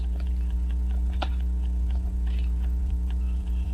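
Loud, steady electrical mains hum: a ground hum picked up by the camcorder's microphone while the camcorder runs on AC power. A few faint, irregular small clicks sound over it, the clearest about one and a half seconds in.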